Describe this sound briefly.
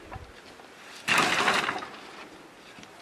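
Firewood sticks crashing down onto a woodpile as loads are tipped out of woven carrying baskets.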